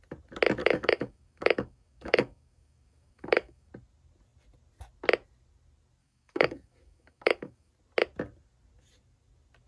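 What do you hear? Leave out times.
Buttons on a Reecom NOAA weather alert radio being pressed to step through its date and time settings: about twenty short, sharp clicks at an uneven pace.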